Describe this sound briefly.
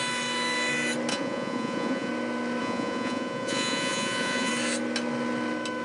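Jointer running steadily with a constant motor hum, its cutterhead shaving cherry boards in about eight passes.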